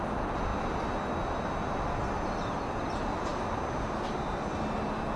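Steady rush and hum of a JR West 323 series electric train at a station platform, with faint steady high-pitched tones and a few light ticks.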